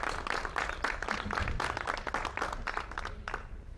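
Applause from a small audience, with the separate claps audible, dying away about three and a half seconds in.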